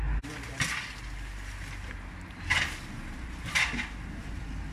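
Dry ivy and bramble stems rustling and crunching as someone pushes through an overgrown passage: a few short crunches about a second apart, over a low steady rumble.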